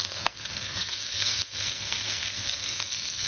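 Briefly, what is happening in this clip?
New York strip steak sizzling steadily in a hot electric skillet, with a few sharp clicks of metal tongs against the meat and pan.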